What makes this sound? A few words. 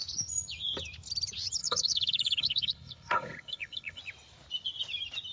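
wood chopping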